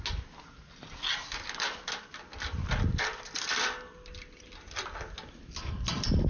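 Metal latch and wire livestock panel being handled at a fence post: a run of sharp clicks, clinks and rattles, with a couple of dull low thumps, the loudest one near the end.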